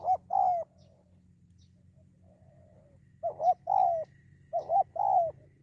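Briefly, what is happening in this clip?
Spotted doves cooing.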